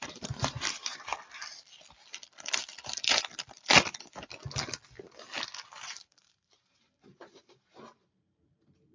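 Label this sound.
card pack wrapper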